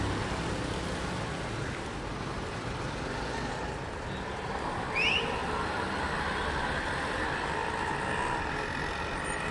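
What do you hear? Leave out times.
Road traffic.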